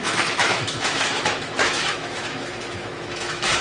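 Crinkling and rustling as a diaper and baby-wipes packaging are handled, in a quick run of short crackles.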